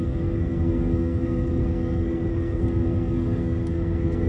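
Airliner's jet engines heard from inside the passenger cabin as the plane rolls on the ground: a steady hum and whine over a low rumble, holding an even pitch and level.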